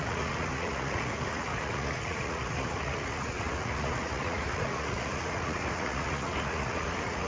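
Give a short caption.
Freight train rolling across a steel truss railway bridge: a steady rumble and rush with a low hum underneath.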